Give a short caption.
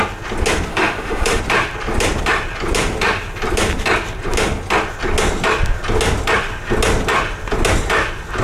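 A single-cylinder motorcycle engine cranked over without starting for a compression test, its spark plug out and a compression gauge in the plug hole.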